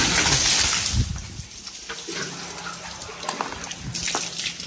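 A splash of water thrown over a small truck model, hitting the cab and windshield and running off. It starts with a sudden loud splash that fades over about a second and a half, then small drips, and a second splash a little after four seconds in.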